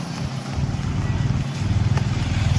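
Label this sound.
horse hooves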